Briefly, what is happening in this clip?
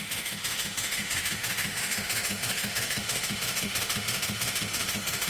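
Homemade vertical steam engine (3-inch bore, 4-inch stroke) running steadily at about 200 rpm.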